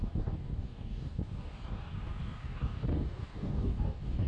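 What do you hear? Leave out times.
Wind buffeting the microphone of a camera on a moving road bike: a dense low rumble that swells and eases as the bike rolls along.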